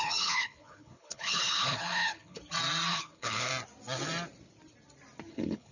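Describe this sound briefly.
A flock of domestic geese honking.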